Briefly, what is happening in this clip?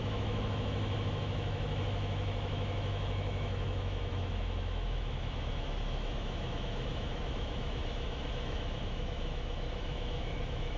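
Single-engine Piper Archer's piston engine and propeller droning steadily on final approach.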